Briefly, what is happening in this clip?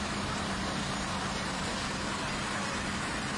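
Vintage Tatra truck engine running steadily as the truck rolls slowly past, a constant low hum, with voices in the background.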